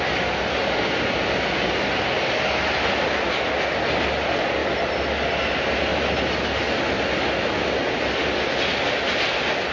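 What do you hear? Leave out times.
Jet airliner's engines running, a loud steady roar with faint whining tones over it.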